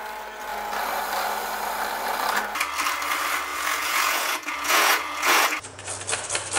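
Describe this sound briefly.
Bench drill press running, its bit grinding shallow pits into the steel blade of an old butcher cleaver, the motor hum and cutting noise jumping abruptly several times.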